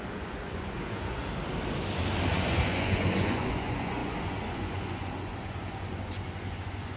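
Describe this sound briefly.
Street traffic: motor scooters and other vehicles passing one at a time, about five pass-bys that each swell and fade, over a steady low engine hum.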